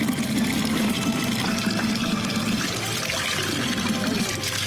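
Water pouring steadily from the curved metal spout of a public drinking fountain and splashing below.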